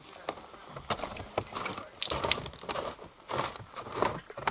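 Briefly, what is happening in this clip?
Irregular handling noises: a string of crunches, clinks and rustles.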